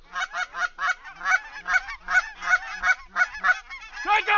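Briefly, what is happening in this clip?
Canada geese honking, many short calls in quick succession, as a flock comes in to the decoys.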